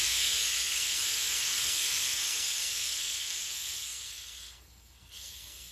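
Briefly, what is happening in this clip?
Steam locomotive 4501, a Southern Railway 2-8-2 Mikado, venting steam in a loud hiss that slowly fades.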